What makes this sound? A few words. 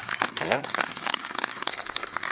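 applause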